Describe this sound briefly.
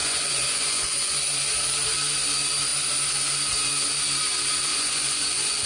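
Small toy quadcopter with propeller guards hovering: a steady, high-pitched whine from its four small electric motors and spinning propellers.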